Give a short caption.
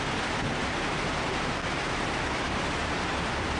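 Heavy rain pouring down, a loud steady hiss with no letup.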